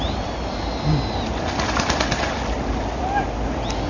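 A bird's high, thin whistled call, held for about a second, followed by a quick run of small clicks, over a steady low background rumble.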